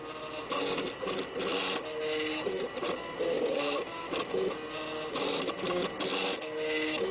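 MakerBot kit 3D printer printing: its stepper motors whine in steady tones that jump to a new pitch with each move of the extruder head, broken by short bursts of harsher noise.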